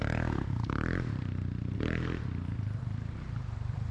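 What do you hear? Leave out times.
Dirt bike engine running as the bike rides through a creek crossing close by.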